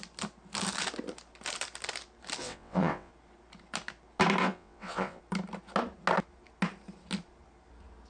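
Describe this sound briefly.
Unboxing an iPhone XS Max: plastic shrink-wrap crinkling and the cardboard phone box being handled and its lid lifted off, heard as short rustles and a quick series of sharp clicks and taps.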